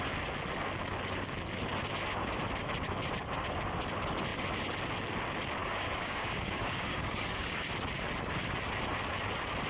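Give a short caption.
Steady rush of wind over the microphone, with engine and road noise from a motorcycle riding along a highway.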